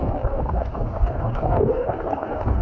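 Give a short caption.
Muffled water sound as heard underwater: continuous gurgling and sloshing with a heavy low rumble.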